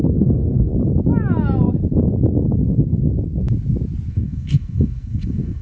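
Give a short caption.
Strong wind buffeting the microphone in a steady, gusting rumble.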